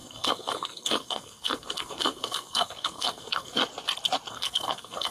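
Close-miked wet chewing and lip-smacking of a mouthful of ramen noodles and octopus, a quick irregular run of sticky clicks and smacks.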